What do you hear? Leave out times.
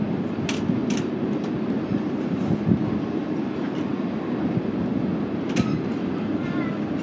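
Passenger train running on the track.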